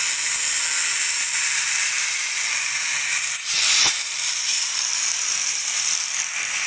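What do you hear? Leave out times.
Handheld electric angle grinder running and cutting through blue PVC pipe.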